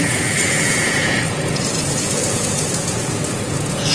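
A pot of khichdi, rice and mung dal in a reduced tomato broth, bubbling at the boil with a steady hiss. The hiss is louder for the first second and a half, then drops to a quieter steady level.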